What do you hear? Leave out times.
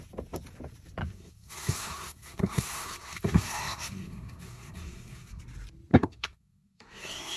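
Household cleaning handling sounds: cloth and brush rubbing, with several sharp clicks.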